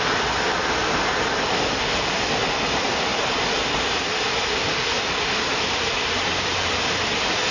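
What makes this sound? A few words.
steam locomotive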